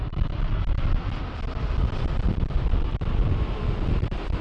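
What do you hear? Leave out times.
Boeing 787-9 Dreamliner's jet engines running loud with a deep rumble and a faint whine, wind buffeting the microphone.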